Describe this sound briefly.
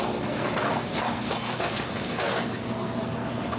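Marine aquarium running: a steady pump hum under trickling, dripping water.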